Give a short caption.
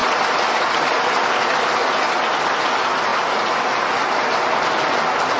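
Steady applause from a large audience: many hands clapping at once, holding at one level.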